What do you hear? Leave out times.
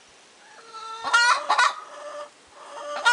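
Domestic hens cackling.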